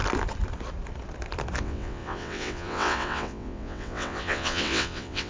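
Plastic wrap being torn and peeled off a tray of ground beef, with irregular crinkling and crackling.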